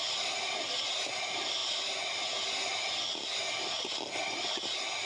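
Electric hand mixer running steadily, its beaters whipping cream in a stainless steel bowl.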